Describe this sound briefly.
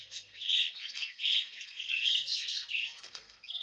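A flock of canaries chirping and twittering without pause, many short calls overlapping.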